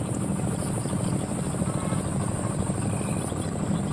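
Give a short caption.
Insects such as crickets chirring in a steady, high-pitched drone, over a low steady rumble.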